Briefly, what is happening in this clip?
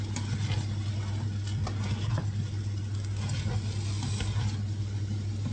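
A utensil stirring and scraping fried rice in a frying pan, with a light sizzle from the pan.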